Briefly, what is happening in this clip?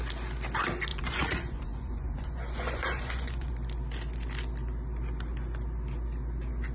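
Trading cards and rigid plastic top loaders being handled.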